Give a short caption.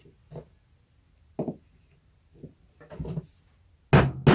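A few soft handling sounds.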